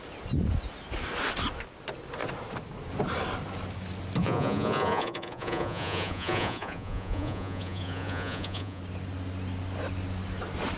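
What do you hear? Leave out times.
Handling noise as a largemouth bass is held up by the lip: scattered clicks, rustles and light water sounds.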